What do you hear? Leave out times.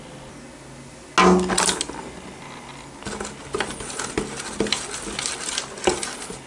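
Bread dough being mixed by hand in a glass dish: fingers squishing and rubbing the shaggy flour-and-water dough, with taps and scrapes of a plastic dough scraper against the glass.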